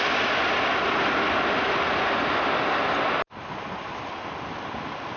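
Loud, steady jet-engine noise from a nearby Boeing 747-8's four engines. About three seconds in it cuts off sharply to a quieter, steady outdoor rumble.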